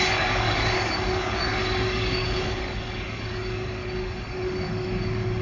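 Jet engines of a Boeing 747 freighter running steadily at low taxi power: a continuous high whine over a low rumble.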